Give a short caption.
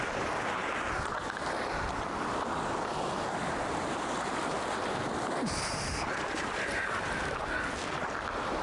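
Water churning against rocks, heard muffled and dull through an underwater fishing camera being dragged through the surf.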